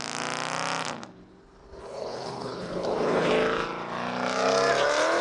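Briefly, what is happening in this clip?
Car engines revving and accelerating hard, their pitch sweeping up and down again and again.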